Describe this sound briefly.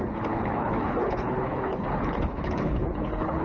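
Car engine heard from inside the cabin, revving hard with its pitch rising and falling under hard driving on dirt, over frequent sharp clicks and knocks.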